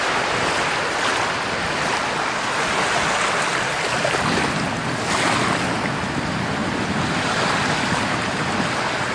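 Steady rushing of wind and small waves breaking on a sandy shore, buffeting the microphone, dropping away near the end.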